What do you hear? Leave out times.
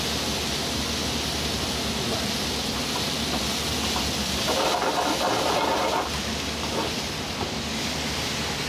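A steady hiss.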